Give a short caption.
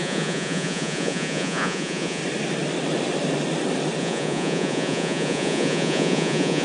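Sea surf breaking and washing over rocks: a steady rushing noise.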